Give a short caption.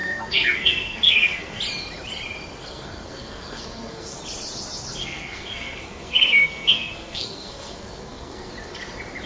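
Small birds chirping.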